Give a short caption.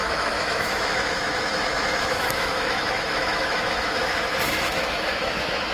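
Steady hiss of radio static, the white noise of a ghost box used to listen for spirit voices, with a few faint ticks.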